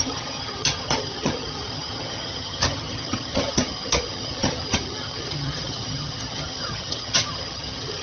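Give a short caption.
Popcorn kernels popping in a covered pan with a glass lid.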